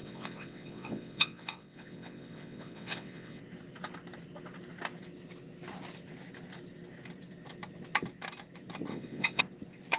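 Small tools and parts being handled during a repair: irregular light clicks and clinks, loudest about one and a half seconds in and again near the end, over a faint steady hum.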